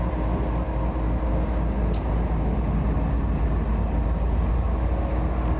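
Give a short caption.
Ferromex diesel-electric freight locomotive approaching, its engine running with a loud, steady low rumble and a steady hum.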